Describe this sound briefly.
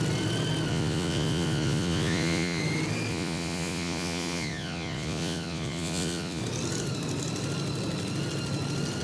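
Supercharged engine of a mini rod pulling tractor running at full throttle under load while pulling the sled, with a high-pitched blower whine over the engine note.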